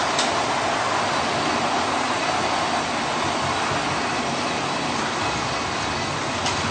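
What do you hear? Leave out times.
Model trains running on the layout under automatic DCC control: a steady whir and rumble of motors and wheels on the track.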